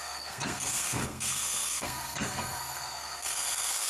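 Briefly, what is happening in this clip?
Designed effects for powered armour assembling around a body.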